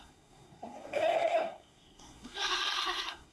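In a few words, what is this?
sheep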